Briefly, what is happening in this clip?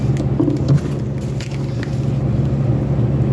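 Packaging being handled: scattered light crackles and clicks of bubble wrap and plastic as a bubble-wrapped bundle of graded card slabs is unpacked and slid across a laminate counter, over a steady low hum.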